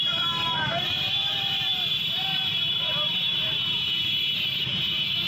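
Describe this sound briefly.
A motorcycle rally on the move: many small motorcycle engines running together.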